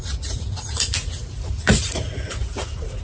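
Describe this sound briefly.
Scissors cutting a strip from a thin plastic tablecloth: faint snips.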